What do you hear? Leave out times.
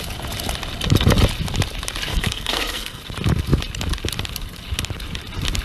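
Mountain bike descending a rough dirt trail, heard through a handlebar-mounted camera: steady crunching and rattling of tyres over dirt and leaves, with sharp knocks as the bike hits bumps.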